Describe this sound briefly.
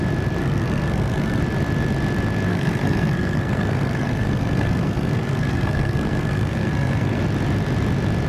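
Helicopter engine and rotor heard from inside the cabin in flight: a steady, even rumble with a thin high whine held on one note.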